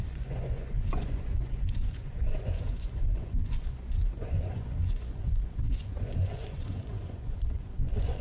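Close-miked eating sounds: soft chewing and the squish of oily biryani rice and mutton gravy handled with bare fingers, with small wet clicks.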